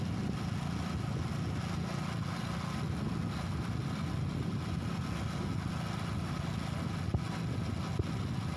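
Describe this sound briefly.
Motor vehicle, likely a motorcycle, running steadily while on the move, with road and wind noise.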